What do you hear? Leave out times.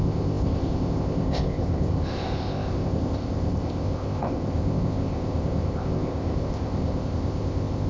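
Tokyu 8500 series subway train heard from inside the car as it brakes into a station.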